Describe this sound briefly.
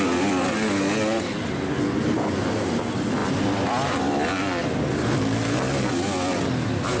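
Several sidecar motocross outfits' engines revving hard, the pitch rising and falling over and over as the riders open and close the throttle.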